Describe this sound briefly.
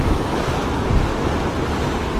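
Wind buffeting the microphone over the wash of sea waves against rocks: a steady rushing noise with uneven low rumbling.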